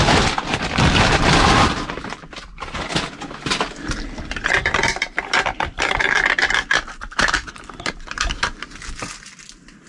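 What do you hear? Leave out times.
Packaging of a new RV shower faucet being torn open and crinkled.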